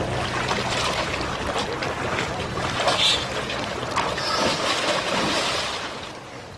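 Shallow seawater splashing and churning as sharks thrash about while feeding close to shore, with brief louder splashes; the splashing fades out over the last second or so.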